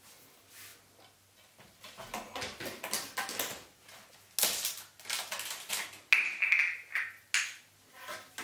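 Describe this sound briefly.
Hand pump being worked to move distilled water from a bottle into a water rower's tank: irregular plastic squeezing and handling noises.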